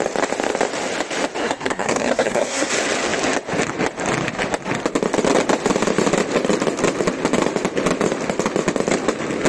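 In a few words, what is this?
fireworks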